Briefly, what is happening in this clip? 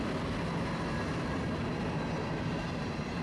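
Norfolk Southern freight train's cars (tank cars, covered hoppers, flatcars) rolling past, a loud steady rumble and rattle of steel wheels on rail with some clickety-clack and faint high thin tones.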